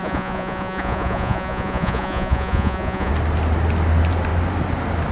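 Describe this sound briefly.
Road traffic.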